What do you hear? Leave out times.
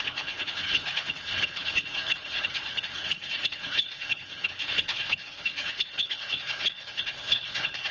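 Rockford lathe spinning a fly cutter through a steel face, with a steady high-pitched squeal over the machine's running.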